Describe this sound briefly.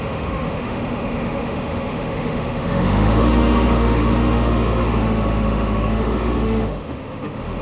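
JCB 3DX backhoe loader's diesel engine running while the loader works.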